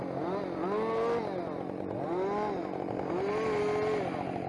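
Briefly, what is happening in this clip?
Husqvarna 572 XPG two-stroke chainsaw cutting through a spruce log at full throttle.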